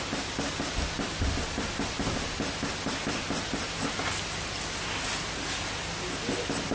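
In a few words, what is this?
coloured pencil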